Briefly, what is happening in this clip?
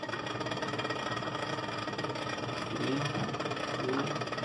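Freezer fan of a Continental RFCT455 duplex frost-free refrigerator running with a steady mechanical whir, noisy as if it were catching on something. The noise comes with ice build-up caused by a control board that was not running the defrost.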